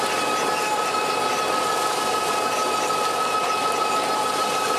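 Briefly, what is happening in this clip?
Dewulf P3K beet harvester and its tractor running while lifting red beets: a steady mechanical clatter with a constant whine over it.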